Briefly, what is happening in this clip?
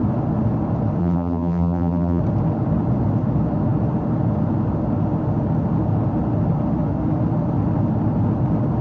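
Cabin noise of a Boeing 777-300ER in climb: its General Electric GE90-115B turbofan engines and the airflow give a loud, steady drone with a few held hum tones and no change in pitch or level.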